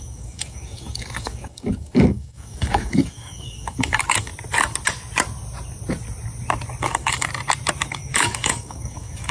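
Shotgun shells being pushed one by one into the tube magazine of a Mossberg 500 pump shotgun: a soft thump about two seconds in, then sharp metallic clicks in quick pairs as each shell snaps past the shell stop, the loudest about five and eight and a half seconds in.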